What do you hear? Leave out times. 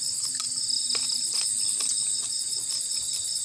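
Steady high-pitched chorus of insects, crickets trilling without a break, with a few faint clicks.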